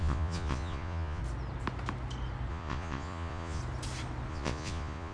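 Tennis ball struck by rackets during a doubles rally on a hard court: scattered sharp pops, mostly faint and distant, with a louder hit about four and a half seconds in and two more near the end. A steady low rumble runs underneath.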